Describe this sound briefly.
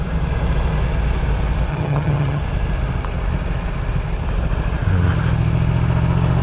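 Yamaha MT-10 motorcycle's crossplane inline-four engine running at low speed on the move.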